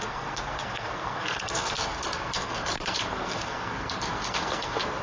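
A bunch of keys jangling and clinking as they are handled, in several short bursts, busiest between about one and a half and three seconds in.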